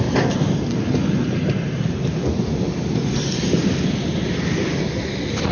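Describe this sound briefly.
ED9M electric multiple unit rolling past along a station platform: a steady rumble of the cars, with wheel clicks over rail joints.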